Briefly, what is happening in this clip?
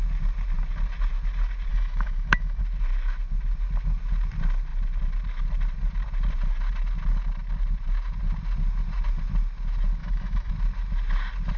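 Car driving at low speed, a steady low rumble of engine and tyre noise carried through the dashboard into a camera mounted inside the cabin, with a few brief rattles.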